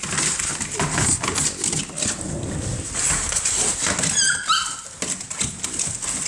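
American bully puppies wrestling in a plastic kiddie pool of wood shavings: claws scrabbling and shavings rustling in quick clicks and scrapes, with one brief high yelp from a puppy about four seconds in.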